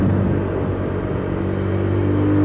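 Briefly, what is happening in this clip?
Small Benelli motorcycle engine pulling uphill under throttle.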